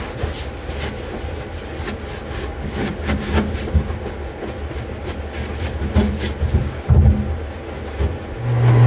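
Paintbrush scrubbing POR-15 rust-preventive paint onto the truck's cab floor: faint, quick scratchy strokes, with a soft thump about six and a half seconds in. A steady low hum comes in near the end.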